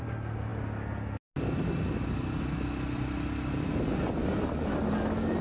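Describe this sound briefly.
ATV engine running under way, its pitch rising and falling with the throttle.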